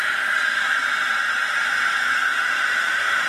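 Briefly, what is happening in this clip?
Compressed air venting out of a hyperbaric chamber as the pressure is let down: a loud steady hiss that starts suddenly, its pitch sinking slowly. The falling pressure is fogging the air in the chamber.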